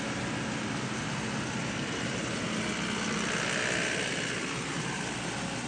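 Jacto K3000 coffee harvester running while harvesting: a steady engine hum under the dense rush of its harvesting and cleaning machinery, swelling a little around the middle.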